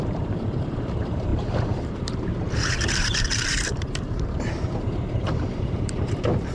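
Spinning fishing reel whirring in a short burst of about a second while a heavy fish is wound in, with another starting right at the end. Under it is a steady rumble of wind and water against the boat.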